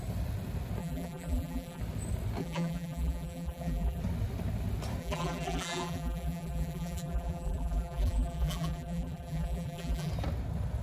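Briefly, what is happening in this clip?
Water boiling in a clay pot, a steady bubbling rumble.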